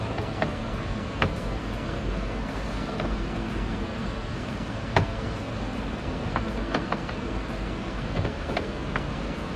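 Irregular light clicks and taps of hand tools on metal suspension parts, over a steady background noise.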